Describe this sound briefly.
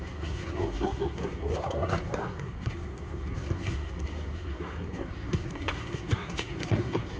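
People talking at a distance, with scattered sharp knocks.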